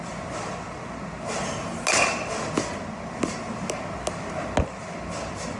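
Batting-cage impacts: a sharp, ringing crack about two seconds in and a heavier thud near five seconds, with a few light knocks between, over a steady hum of the hall's machinery.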